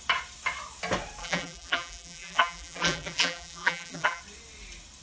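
A cooking utensil stirring garlic in a pan of butter and oil, knocking and scraping against the pan about three times a second, with a low sizzle underneath. The clacks stop about four seconds in.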